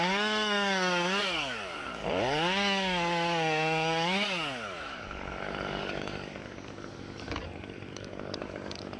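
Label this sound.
chainsaw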